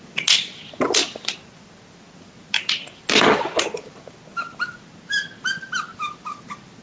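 Felt-tip marker strokes rubbing quickly across paper, the loudest about three seconds in, followed by a run of about a dozen short, squeaky pitched chirps that step down in pitch.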